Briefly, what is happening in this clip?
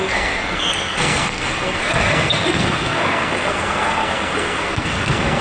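Basketballs bouncing on a wooden gym floor during play, in repeated short knocks.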